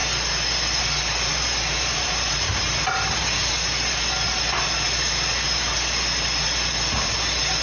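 A few short clatters and knocks of things being handled and set down at a kitchen counter, the loudest a little past two and a half seconds in, over a steady hiss.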